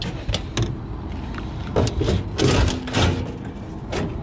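Sheet-metal panel of a rooftop gas heating unit being handled: a couple of sharp clicks in the first second, then metal scraping and rattling from about two seconds in as the panel is worked loose.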